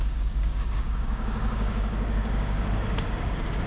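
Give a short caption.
Semi truck's diesel engine idling steadily.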